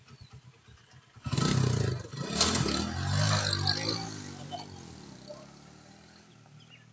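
Motorcycle engine idling with a fast, low putter, then suddenly revved hard about one and a half seconds in as the bike pulls away. Its pitch rises and falls, then the sound fades as it rides off.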